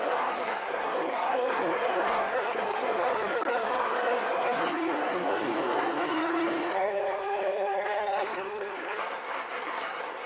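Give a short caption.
CB radio receiver static: a low hiss.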